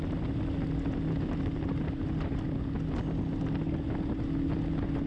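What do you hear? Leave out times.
Bass boat outboard motor running at high speed on the plane, with heavy wind noise on the microphone.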